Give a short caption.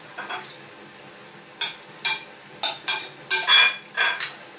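Metal spoon clinking and scraping against a glass bowl and a ceramic plate in irregular clusters of sharp clinks, as marinated pork belly cubes are spooned out of the marinade onto the plate.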